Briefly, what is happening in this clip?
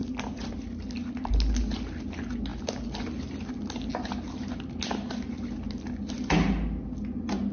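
Thick clear slime, mixed with makeup, being squeezed, stretched and pressed flat by hand: wet squishing with a run of sharp little clicks and pops.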